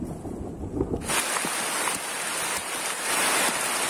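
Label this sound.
rain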